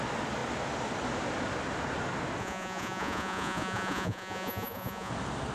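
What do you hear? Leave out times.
Street traffic with a Comeng B2-class electric tram running toward the camera on street tracks, amid cars and other road vehicles.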